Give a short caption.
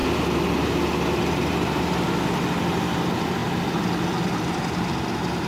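Diesel-hauled passenger train moving away along the track, its engine hum and running noise fading steadily.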